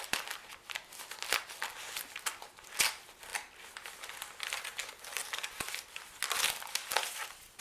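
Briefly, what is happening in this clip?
Shiny foil gift wrap crinkling and crackling in irregular bursts as a dog noses, bites and paws at a wrapped present, tearing the paper open.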